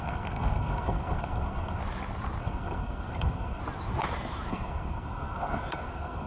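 Steady low water-and-wind rumble around a small fishing boat, with three sharp clicks or knocks, the loudest a little past three and a half seconds in.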